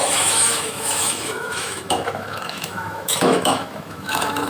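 Steel spoon stirring milk in a stainless steel pot: a scraping rub against the pot for about a second and a half, then a few short metallic knocks of spoon on pot, the loudest about three and a half seconds in.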